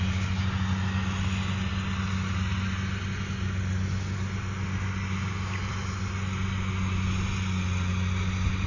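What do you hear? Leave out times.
Kubota DC70 rice combine harvester's diesel engine running at steady working speed while it cuts and threshes rice. It makes an even, low drone that grows a little fainter as the machine moves off across the field.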